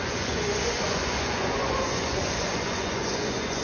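Diesel locomotive running at a station platform: a steady low engine rumble under a high hiss that swells and fades several times, with a thin high whistle-like tone dying away in the first couple of seconds.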